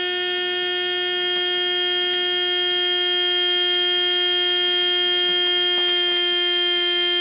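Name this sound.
electric motor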